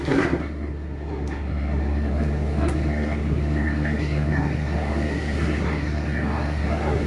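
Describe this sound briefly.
Small crawler excavator's diesel engine running steadily.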